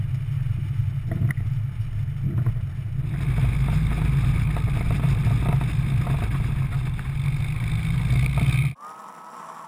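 1954 Piper L-21B Super Cub's engine running with wind on the camera, as the plane rolls on a grass strip. The sound gets louder about three seconds in. Near the end it cuts suddenly to a much quieter steady hum with a faint tone.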